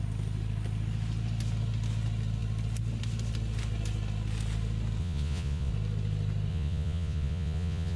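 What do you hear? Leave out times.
Light diesel truck heavily loaded with acacia logs, its engine labouring under the load as it pulls up a dirt forest track.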